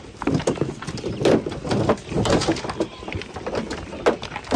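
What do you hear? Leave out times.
Several sheep eating grain feed from a metal trough, heard close up: a busy, irregular run of crunching, clicks and knocks from muzzles in the trough, with shuffling hooves.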